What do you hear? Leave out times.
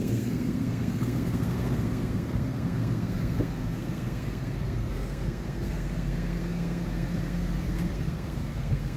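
Street traffic: motorcycles and a car pass close by, their engines running, over a steady low engine hum.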